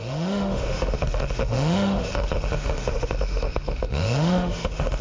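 Stage 2 tuned BMW M135i's N55 turbocharged straight-six revved three times through its sport-catted exhaust. Each blip rises in pitch and falls back, with a dense crackle throughout.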